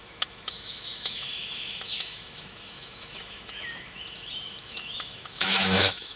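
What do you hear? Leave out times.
Birds chirping steadily in the background.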